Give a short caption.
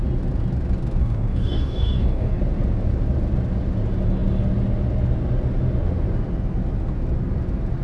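Steady engine hum and tyre and road noise heard from inside a car driving in city highway traffic.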